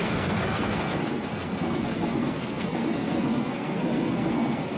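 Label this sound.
passenger train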